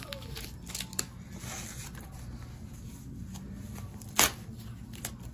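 Small plastic packaging pieces being worked off a doll's hands and feet: soft rustling and light clicks, with one sharper click about four and a half seconds in.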